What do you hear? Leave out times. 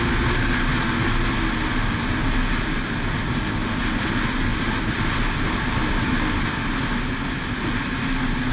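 Ski-Doo 600 XRS snowmobile's two-stroke engine running under way, its pitch rising and falling with the throttle, over a steady rushing noise.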